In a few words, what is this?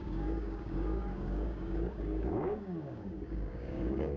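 engine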